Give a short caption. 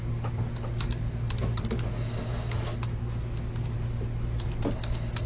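Computer keyboard being typed on in short, irregular runs of key clicks, over a steady low hum.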